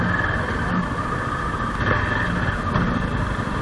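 Motorcycle engine running steadily at low speed on a rough dirt track, heard from the rider's seat: a low, even hum.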